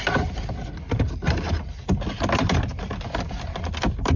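Plastic trim removal tool prying at a plastic dashboard trim panel: a series of irregular plastic clicks and taps as the panel's clips are worked loose, the sharpest about two seconds in.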